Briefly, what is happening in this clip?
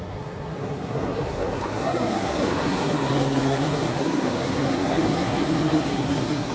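Regional passenger train passing along the tracks below.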